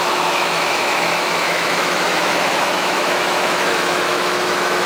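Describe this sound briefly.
Truck and farm tractor engines running steadily at low speed, heard from inside the truck's cab, as the tractor tows through deep mud. The hum is even.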